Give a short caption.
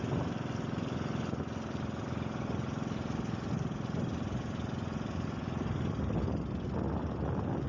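A small boat's engine running steadily while under way.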